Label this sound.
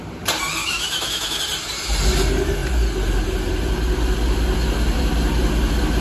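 boat engine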